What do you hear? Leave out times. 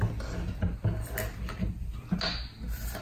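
Plastic screw cap of a water bottle being twisted off, giving a scatter of small clicks and plastic crackles.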